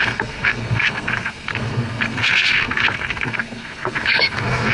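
Sounds of a youth football match: children's high voices shouting and calling out across the pitch, among short knocks and thuds, with wind rumbling on the microphone.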